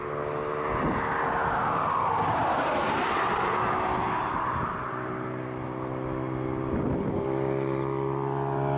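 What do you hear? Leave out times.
Airliner engines passing low on landing approach.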